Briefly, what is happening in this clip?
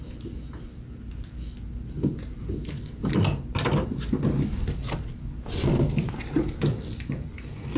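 Small metallic clicks, knocks and scrapes of an Allen key working in the stems of a ductless mini-split's service valves as they are turned open.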